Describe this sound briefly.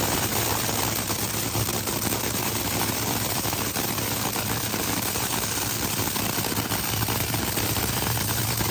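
Top Fuel dragster's supercharged nitromethane Hemi V8 idling with a steady, rapid crackle.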